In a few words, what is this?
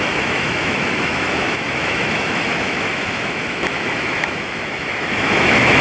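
river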